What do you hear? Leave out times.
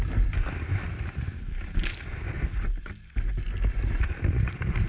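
Cross-country ski sliding and scraping over snow, heard close up from a camera on the boot.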